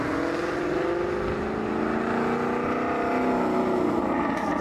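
Ford Mustang coupe accelerating along the road past the listener, its engine note climbing steadily for about three seconds and then easing back down as it goes by.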